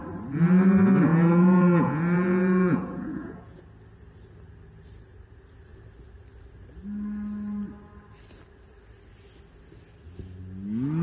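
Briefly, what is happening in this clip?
Cattle mooing.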